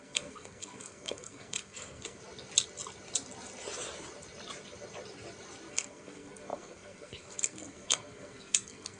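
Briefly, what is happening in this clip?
Close-miked eating by hand: wet squelching of rice and curry being mixed with the fingers on a steel plate, with chewing and lip smacks, heard as many sharp, irregular clicks.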